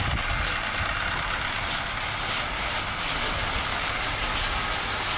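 Pressurised water jet from a pump-fed hose spraying onto a tractor tyre, a steady hiss, with the washing pump running underneath.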